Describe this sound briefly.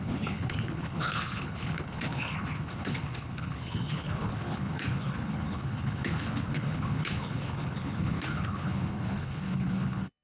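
Scattered sharp clicks of a metal spoon knocking against a ceramic plate while fried fish is broken apart by hand, about eight in all, with chickens clucking faintly in the background.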